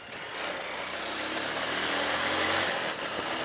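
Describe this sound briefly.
Motorcycle riding along a road: steady wind rush on the microphone over the engine and tyre noise.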